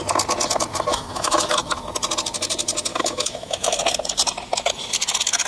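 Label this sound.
torque wrench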